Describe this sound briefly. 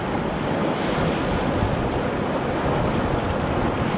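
Ocean surf breaking on rocks and washing up the sand in slow surges.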